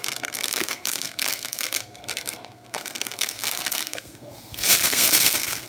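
Plastic shopping bag and a packaged hot dog's clear plastic wrapper crinkling as they are handled: a run of small crackles, with a denser stretch of rustling about four and a half seconds in.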